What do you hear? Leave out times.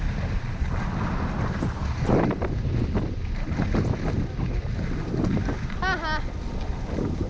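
Wind buffeting the microphone of a skier's camera at speed, over the scrape of skis on packed snow.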